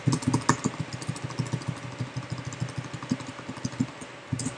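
Typing on a computer keyboard: a quick, uneven run of light key clicks, thinning out near the end.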